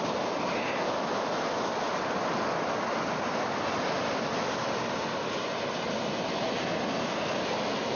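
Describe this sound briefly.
Atlantic Ocean surf breaking on a sandy beach.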